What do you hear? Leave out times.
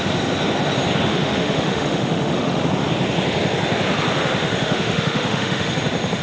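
Boeing CH-47F Chinook tandem-rotor helicopter running on the ground with both rotors turning: a dense, fast rotor chop under a steady high whine from its turbine engines.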